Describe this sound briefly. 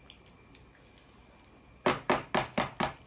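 Balut eggshell being tapped to crack it.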